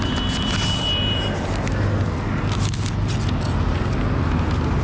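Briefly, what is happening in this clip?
Road traffic passing by.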